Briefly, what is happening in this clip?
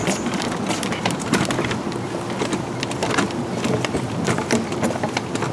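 Stroller wheels rolling over the plank deck of a wooden footbridge, rattling along with irregular clicks and knocks.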